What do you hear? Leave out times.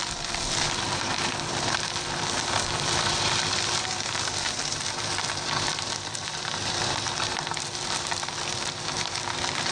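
Wagyu steak searing in a smoking-hot Lodge cast iron skillet: a steady, dense sizzle with many sharp pops and crackles of spitting fat. This is the high-heat sear on the first side of a reverse sear.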